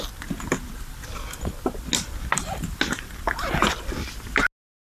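Irregular light slaps, scuffs and clothing rustle from two people grappling hand to hand, with sharp clicks of contact scattered throughout; it cuts off suddenly about four and a half seconds in.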